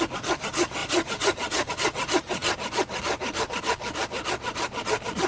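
Cheap manual folding saw cutting through a branch with quick, even back-and-forth strokes, each stroke a rasp of the teeth through the wood.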